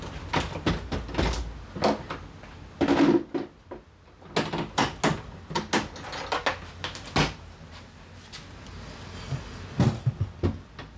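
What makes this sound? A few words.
hand tools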